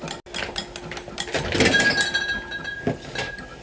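Clinking and knocking of glass and containers being moved around in an open refrigerator, a series of short clinks with one item left ringing for about a second near the middle.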